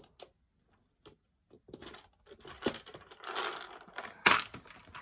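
Hands rummaging: paper rustling and small hard objects clicking, scattered and irregular, with a longer rustle past the middle and one sharp click about four and a half seconds in.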